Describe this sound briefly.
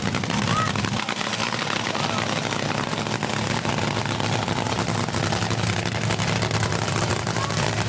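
Top Fuel dragster's supercharged nitromethane Hemi V8 idling with a fast, steady crackle.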